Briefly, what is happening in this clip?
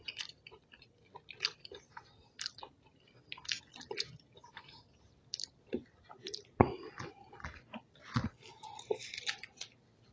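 Close-miked chewing and mouth sounds of a person eating flatbread and curry, made up of irregular sharp clicks and smacks.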